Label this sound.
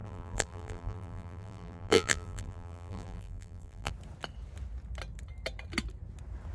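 kettle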